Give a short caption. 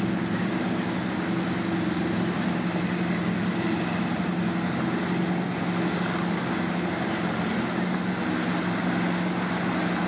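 Large tanker ship passing close by, its engines giving a steady low drone under a constant rushing hiss of water washing along the hull.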